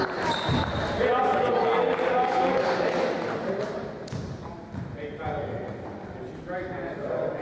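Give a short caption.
A basketball being dribbled and bouncing on a hardwood gym floor, with short high sneaker squeaks, in a large echoing gym.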